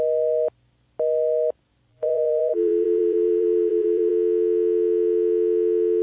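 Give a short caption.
Telephone busy signal.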